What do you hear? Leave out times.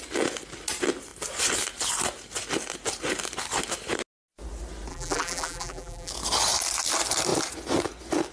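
Close-miked biting and crunching of powdery frozen ice, as a rapid run of crisp, crackly crunches.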